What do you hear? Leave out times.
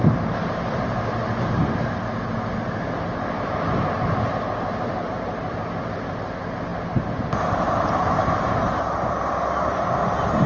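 CrossCountry Voyager diesel multiple unit running as it moves through the station, its engine rumble slowly fading.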